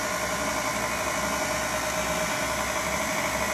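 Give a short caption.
KitchenAid Classic Plus stand mixer running steadily on low speed, its motor giving an even hum as it beats thin chocolate cake batter in the steel bowl.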